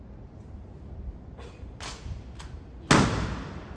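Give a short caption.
Sharp impacts from an honor guard's rifle drill: a few light clacks.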